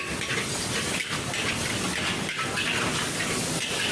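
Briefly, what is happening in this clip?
Food frying with a steady sizzle while a metal utensil stirs it, clinking and scraping against the pan many times at an uneven pace.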